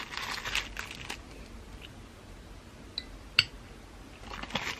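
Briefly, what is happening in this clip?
A metal spoon scooping thick strained yogurt into a glass bowl, with a couple of sharp clinks of spoon on glass.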